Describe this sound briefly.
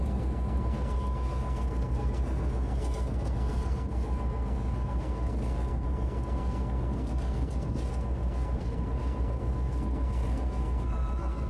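Diesel locomotive's engine running steadily under way, heard from inside the cab as a loud, even low rumble, with a thin steady whine running through it.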